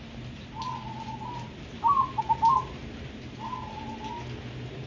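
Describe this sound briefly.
Perkutut crossing, a crossbred zebra dove, cooing.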